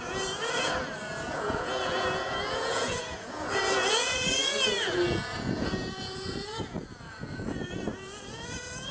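Small two-stroke nitro engines of 1/8-scale RC GT cars revving up and down as they lap the track, several engines overlapping at different pitches. The loudest pass comes about three and a half to four and a half seconds in.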